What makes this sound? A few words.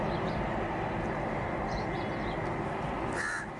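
jet engine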